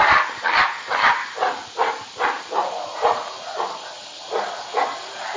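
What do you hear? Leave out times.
Western lowland gorilla screaming in anger.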